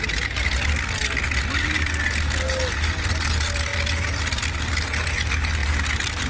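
Engine of a modified pulling tractor idling with a steady low rumble at the start line. Voices and crowd noise are mixed in over it.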